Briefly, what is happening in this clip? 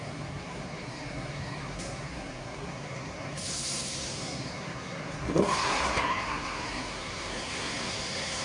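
Continuous fryer running with a steady low hum, broken by repeated bursts of hissing from hot oil frying sausage slices.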